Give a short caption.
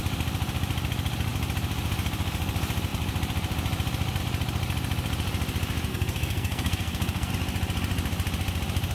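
An engine running steadily with a fast, even low rumble, over the rushing hiss of water jetting from hoses onto sand.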